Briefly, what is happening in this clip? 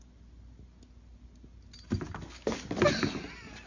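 Inkjet printer feeding paper out.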